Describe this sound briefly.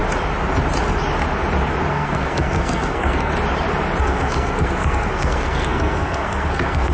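Computer keyboard being typed on: irregular, unevenly spaced key clicks over a steady low hum and hiss.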